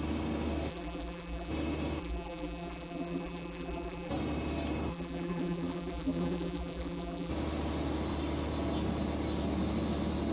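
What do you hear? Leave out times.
Cicadas singing in a steady summer chorus, a shrill buzz that holds throughout.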